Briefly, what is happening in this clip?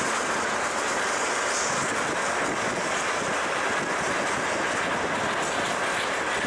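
Freight cars of a mixed freight train, tank cars, lumber-loaded flatcars and boxcars, rolling past at speed: a loud, steady rush of steel wheels on the rails.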